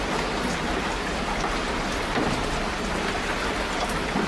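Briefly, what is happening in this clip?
Steady rain falling, with frequent sharp hits of individual drops close by.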